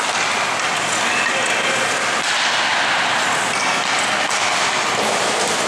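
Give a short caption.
Hockey skate blades scraping and carving on rink ice, with children's voices in the background.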